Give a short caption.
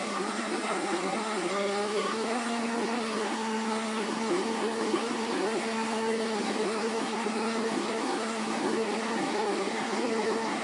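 Tractor engine running steadily, driving a towed grape harvester, with steady machinery noise over the engine tone.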